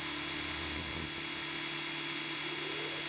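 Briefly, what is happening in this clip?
Align T-Rex 600 Pro RC helicopter's motor and rotor, heard from a camera mounted on the helicopter.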